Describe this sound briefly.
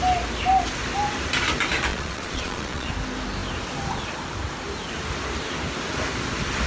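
Thick sweet jackfruit and glutinous rice mixture bubbling in a pan on the stove.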